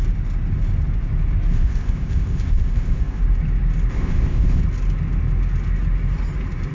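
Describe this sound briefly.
Car driving along a country road: a steady low rumble of engine and tyres on the tarmac.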